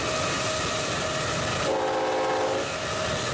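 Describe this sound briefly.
Air horn of Norfolk Southern 8101, the Central of Georgia heritage GE ES44AC, sounding seven blasts of mixed length, some long and some short, as the locomotive approaches. Underneath runs the steady rumble of the train and its wheels on the rails.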